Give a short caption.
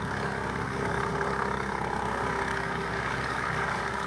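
A large trailer woodchipper of about 200 hp runs steadily under load as eucalyptus trunks and branches are fed through it. Over the engine comes a dense rushing, rattling noise of wood being chipped and blown out of the discharge chute.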